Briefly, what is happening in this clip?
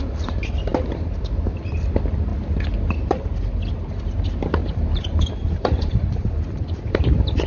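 Tennis rally on an outdoor hard court.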